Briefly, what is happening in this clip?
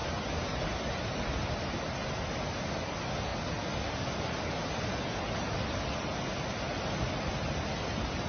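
Floodwater pouring over a dam spillway and through rocky rapids: a steady, unbroken rush of water.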